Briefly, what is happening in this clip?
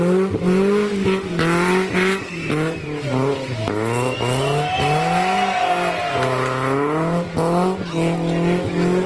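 Rally car engines revving hard, the pitch climbing and dropping over and over with gear changes and lifts, with tyre squeal and short sharp cracks and clatters over the top.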